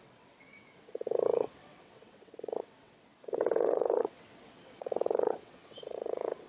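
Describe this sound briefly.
Chorus of common frogs croaking at a breeding pond: many low, purring croaks in irregular bursts, some overlapping.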